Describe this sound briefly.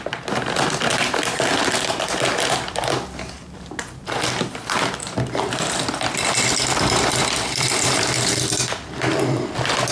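Plastic snack bag of roasted in-shell pistachios crinkling and rustling in irregular bursts as it is handled and opened by gloved hands.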